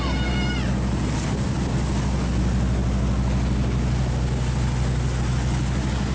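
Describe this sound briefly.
Boat engine running with a steady low drone, under a hiss of wind on the microphone.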